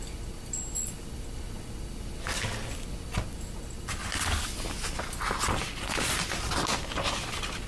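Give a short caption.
A vinyl record and its sleeve being handled.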